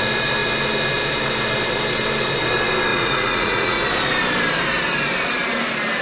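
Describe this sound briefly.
Ex-Cell-O 602 ram turret knee mill running.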